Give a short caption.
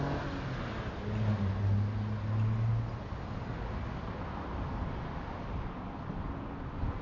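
Traffic on a busy city road: engines running and vehicles passing.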